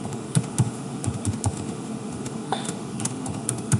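Typing on a computer keyboard: a run of faint, irregular key clicks as a password is entered.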